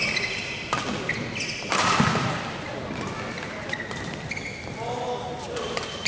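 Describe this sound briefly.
Badminton singles rally: rackets strike the shuttlecock with sharp cracks, and court shoes squeak briefly and often on the court mat.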